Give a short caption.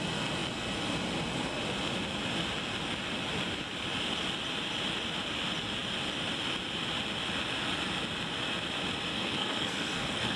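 Loud, steady jet-engine noise from a Boeing 737 at takeoff thrust.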